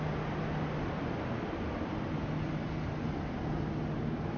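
Strong wind blowing across the microphone, a steady rushing noise, with a steady low hum underneath.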